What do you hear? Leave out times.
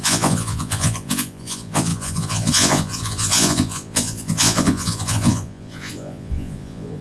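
Typing on a computer keyboard.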